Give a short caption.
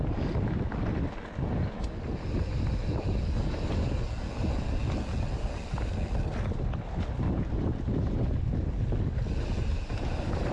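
Steady rushing of wind buffeting a chest-mounted action camera's microphone, over tyre and frame noise, as a mountain bike is ridden down a trail.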